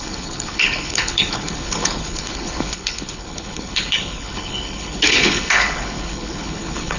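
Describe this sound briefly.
Spring rolls deep-frying in hot oil: a steady high sizzle and bubbling. Scattered sharp clinks come from metal tongs and a wire skimmer knocking against the pan.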